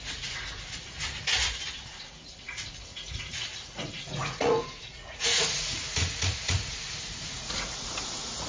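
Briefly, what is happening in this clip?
A few scattered knocks and clinks.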